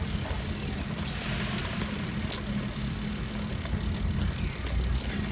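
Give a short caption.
Bicycle rolling over brick paving: a steady low rumble of tyres and wind on the microphone, with scattered small rattles and clicks.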